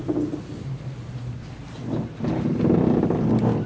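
Indistinct, muffled voice with no clear words: a brief sound at the start, then a louder one lasting about a second and a half in the second half.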